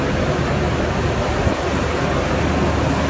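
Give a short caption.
Industrial coconut-shred dryer machine running: a steady loud rushing noise of its machinery with a low hum underneath.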